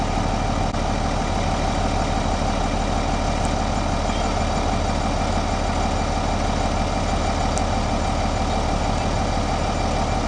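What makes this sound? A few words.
engine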